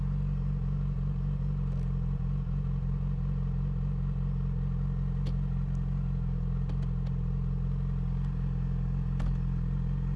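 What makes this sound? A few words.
motorcycle engine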